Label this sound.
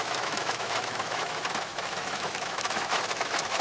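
rain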